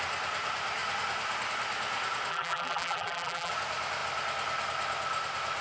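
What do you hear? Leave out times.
Suzuki Boulevard C50T's 805 cc V-twin engine idling steadily, with a steady high whine running over the low rumble.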